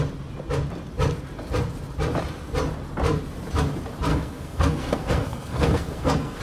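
Replica Civil War-era 4-4-0 steam locomotive No. 17 "York" working hard under load, its exhaust chuffing in a steady even rhythm, about two strong beats a second with weaker ones between.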